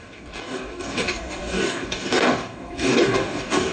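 A metal spoon stirring caramel-coated popcorn in a roasting pan: rustling and scraping, with one sharp clink of the spoon against the pan about two and a half seconds in.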